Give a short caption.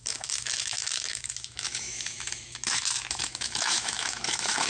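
A 2019 Leaf Draft foil trading-card pack being torn open and its wrapper crinkled in the hands.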